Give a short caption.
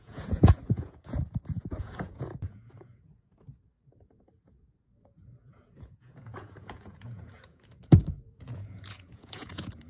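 Pokémon trading cards and foil booster-pack wrappers being handled and set down, with rustling, crinkling and sharp clicks.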